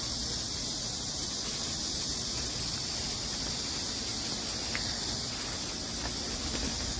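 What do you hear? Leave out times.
A chorus of cicadas buzzing in one continuous high-pitched drone that holds steady, over a low rumble.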